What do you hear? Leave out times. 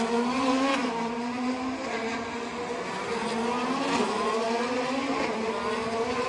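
IndyCar race cars' twin-turbocharged V6 engines passing one after another, their notes rising and falling through acceleration and gear changes.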